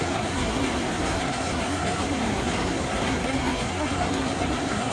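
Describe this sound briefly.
Ferromex diesel-electric locomotive running close by, its engine making a loud, steady drone with a low hum and a steady mid-pitched tone.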